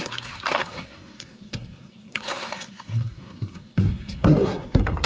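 Small smallmouth bass splashing at the water's surface as it is reeled to the boat: three bursts of splashing, about half a second in, about two and a half seconds in, and the loudest near the end as the fish is lifted out.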